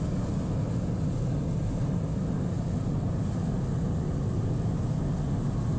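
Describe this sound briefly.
Hot air balloon propane burner firing, a steady rushing noise that holds at one level without a break.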